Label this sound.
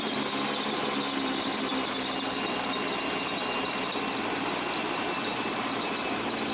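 car engine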